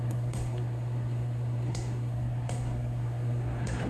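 About five faint computer mouse clicks, spread unevenly, over near silence with a low steady hum.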